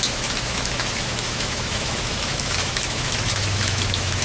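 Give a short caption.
Steady rain falling on shrub leaves and leaf-covered ground, with many sharp ticks of single drops striking close by.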